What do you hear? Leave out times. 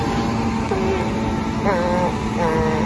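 MTR M-Train electric multiple unit running away along the track as a steady rumble.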